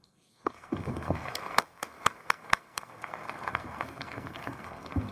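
Scattered applause from a seated crowd, starting about half a second in. Individual claps stand out sharply at first, then thin out into a steady, softer patter.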